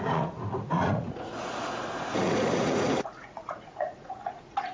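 A hand-held manual can opener clicking and grinding as it cuts around the lid of a can. A steady hiss follows for about two seconds. Near the end, milk pours from a carton into a tall glass, with a faint ringing tone as the glass fills.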